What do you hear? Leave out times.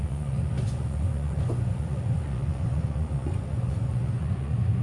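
Steady low rumble throughout.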